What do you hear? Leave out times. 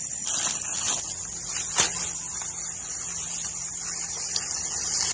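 Steady high-pitched chirring of night insects, likely crickets, over a low rumble of handling noise.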